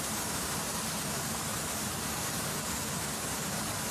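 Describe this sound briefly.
Compressed-air spray gun hissing as clear coat is sprayed onto a panel.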